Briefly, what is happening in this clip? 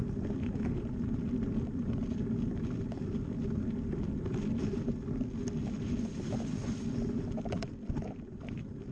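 Mountain bike riding fast over a gravel forest trail: a steady rumble of wind on the microphone and tyres rolling on gravel, with frequent small clicks and rattles from the bike.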